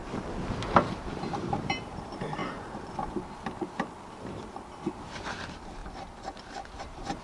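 Ratchet wrench clicking as the rear brake caliper carrier bolts are run in, with light metal taps and knocks of the carrier against the hub; the ticking becomes a quick regular run in the second half.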